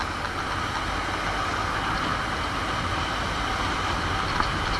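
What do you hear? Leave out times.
Honda NC750 motorcycle on the move.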